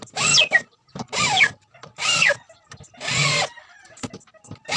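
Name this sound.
electric drill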